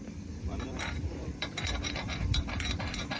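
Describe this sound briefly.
A metal spoon clinking and scraping against the wells of an appe (paniyaram) pan as ghee is spooned into them, giving a string of irregular sharp clinks.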